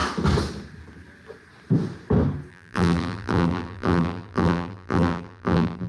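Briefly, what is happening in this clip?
Hammer and mallet blows on hardwood floorboards, tapping replacement pieces into place. One sharp blow, a quick group of three.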